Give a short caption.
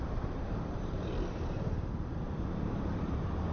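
Yamaha FZ motorcycle riding through city traffic: steady engine and road noise with heavy wind rumble on the microphone.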